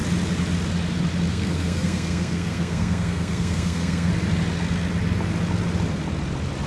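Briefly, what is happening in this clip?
Autogyro's engine and pusher propeller running steadily at a distance.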